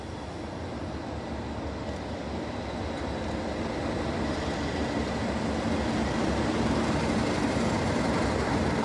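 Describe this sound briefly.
Two Class 37 diesel locomotives working in tandem, each with an English Electric V12 engine, passing close by with two flask wagons.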